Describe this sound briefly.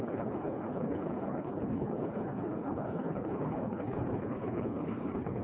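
1998 Kawasaki KX250 two-stroke single-cylinder motocross engine running under load on a dirt track, its pitch rising and falling as the throttle is worked, heard from a helmet camera.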